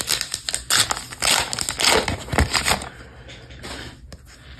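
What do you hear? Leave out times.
A foil trading-card booster pack wrapper being torn open and crinkled.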